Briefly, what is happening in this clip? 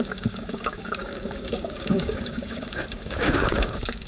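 Underwater sound as picked up by a submerged camera.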